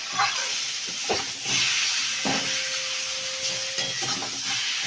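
Metal spatula stirring and mashing boiled taro in a steel kadai, scraping against the pan several times, over a steady sizzle of frying.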